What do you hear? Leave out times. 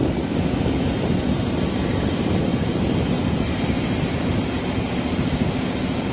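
EF65 electric locomotive creeping slowly along the track toward tank cars to couple up, with a steady low running rumble.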